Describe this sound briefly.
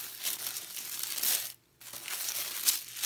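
Paper and plastic packaging crinkling and rustling as a shoe box is unpacked by hand.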